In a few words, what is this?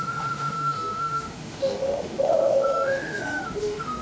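dove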